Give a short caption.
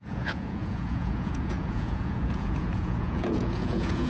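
Diesel fuel gushing from a pump nozzle into a semi-truck's fuel tank, a steady rushing over a low rumble.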